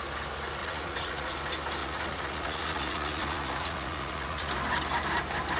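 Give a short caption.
Heavy earthmoving machinery, a bulldozer's diesel engine running steadily as a low drone.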